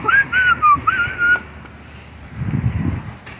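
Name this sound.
whistling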